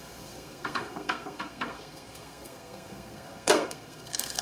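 Light clinks of stainless-steel kitchen vessels being handled, then one louder knock about three and a half seconds in.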